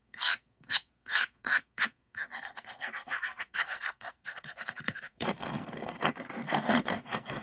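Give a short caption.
Diamond-painting work: plastic resin drills clicking and rasping in a grooved plastic tray as a drill pen picks them up and taps them down, in runs of quick sharp clicks alternating with stretches of scraping.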